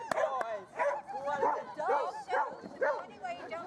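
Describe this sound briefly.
Dogs barking and yipping over and over, with barely a pause.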